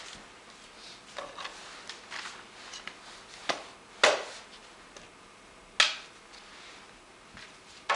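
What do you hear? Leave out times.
Clicks, crackles and small knocks as oil paint tubes, a wooden palette and newspaper are handled on a glass-topped table.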